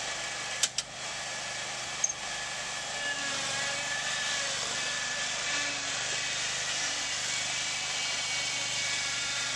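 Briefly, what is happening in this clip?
Scag Turf Tiger commercial zero-turn mower's engine running steadily while the mower is driven.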